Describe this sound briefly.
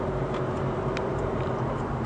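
Steady vehicle engine and road noise with a low hum, broken by about six sharp ticks at uneven intervals.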